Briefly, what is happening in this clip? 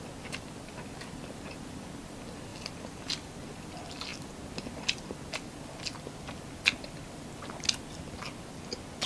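Close-miked chewing and wet mouth smacks of someone eating rice and milkfish with her hands.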